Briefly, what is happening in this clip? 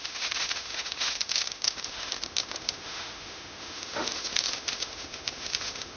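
Handfuls of fresh tea leaves, withering in the sun, rustling and crinkling as they are scooped up by hand, tossed and dropped into a round bamboo basket.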